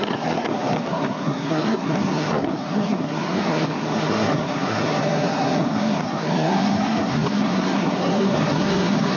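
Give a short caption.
Jet boat's engine running steadily at speed.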